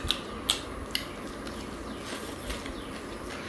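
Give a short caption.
Close-up eating sounds of people chewing and biting into chicken curry and rice eaten by hand, with many short, sharp clicks and smacks scattered throughout.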